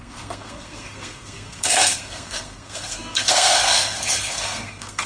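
A sharp clink about two seconds in, then scraping and rustling of hard objects being handled.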